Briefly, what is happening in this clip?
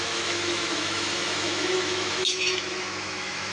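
Jackfruit pieces frying in hot oil in a kadai, a steady sizzle, as a perforated metal skimmer scoops through the oil.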